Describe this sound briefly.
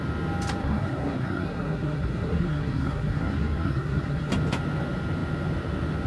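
Cab noise of an SNCF BB 27300 electric locomotive on the move: a steady low rumble from the running gear with a constant high whine over it. A few sharp clicks come through at irregular intervals.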